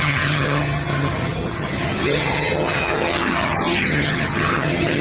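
Motocross bikes' engines revving during a race, running steadily and then rising and falling in pitch several times around the middle as the throttle is worked.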